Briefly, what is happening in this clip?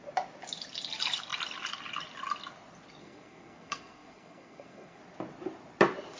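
Desk-top handling sounds while painting: scattered clicks and knocks of a paintbrush, cup and paint things being picked up and set down.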